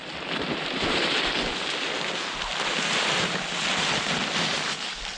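Nylon tent rain fly rustling and swishing as it is spread over the inner tent, swelling several times as the fabric is pulled and shaken.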